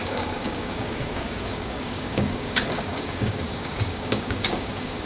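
A handful of faint, scattered clicks and taps from small paper-crafting handwork: foam dimensionals being picked off their backing sheet and pressed onto a card panel.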